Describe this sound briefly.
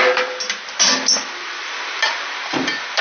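Kitchen knife chopping through a raw lobster's shell on a cutting board.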